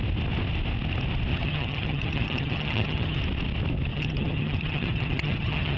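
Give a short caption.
Strong wind blowing across the camera microphone over heavy surf breaking on rocks: a loud, steady rushing noise with no separate wave crashes standing out.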